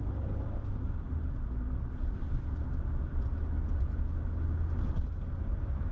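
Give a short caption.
A car driving, heard from inside the cabin: a steady low rumble of engine and tyres on the road.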